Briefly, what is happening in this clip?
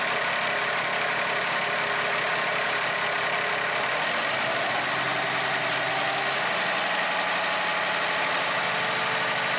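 Cummins ISX diesel truck engine running at idle.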